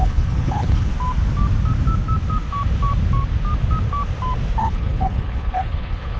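Paragliding variometer beeping over heavy wind noise on the microphone. The short beeps quicken and rise in pitch as the climb strengthens, then slow and drop back as the lift fades: the vario's signal for climbing in a thermal.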